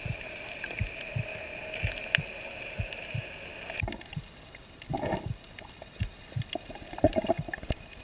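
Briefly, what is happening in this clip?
Underwater ambience on a coral reef: a steady scatter of sharp clicks and crackles, with water swishing past the camera in a few louder swells and a faint steady hum underneath.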